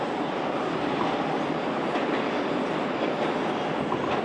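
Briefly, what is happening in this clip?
Inside an R160 New York subway car running at speed through a tunnel: steady rumble of wheels on rail, with occasional sharp clicks from rail joints.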